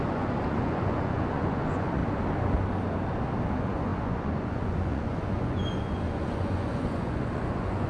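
Steady city road traffic noise from cars moving along a street.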